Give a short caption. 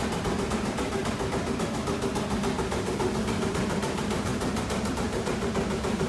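Steam traction engine working under load as it drags a weight-transfer pulling sled: a steady low drone with a rapid, even beat.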